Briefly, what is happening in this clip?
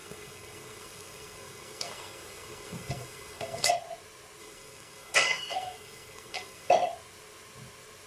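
Scattered knocks and clatter of a wooden spoon against the metal bowl of a Cookeo multicooker as chopped onions are stirred and the spoon is laid across the rim.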